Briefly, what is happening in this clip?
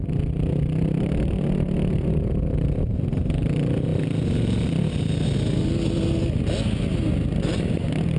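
Single-cylinder four-stroke engine of a 1999 Yamaha WR400F dirt bike, heard from on the bike, running hard and revving up and down repeatedly as it is ridden across sand.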